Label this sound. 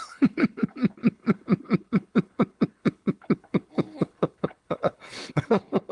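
laughter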